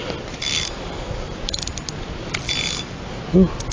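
Spinning reel's drag being adjusted: three short bursts of ratchet clicking about a second apart as the drag is tightened. A brief vocal sound near the end.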